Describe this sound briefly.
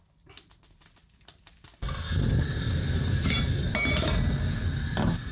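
A stainless steel saucepan clinks and knocks against a gas hob's metal grate as it is moved, with two short metallic rings.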